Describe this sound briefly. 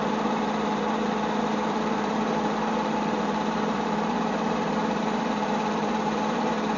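Home-movie film projector running with a steady motor hum and whir.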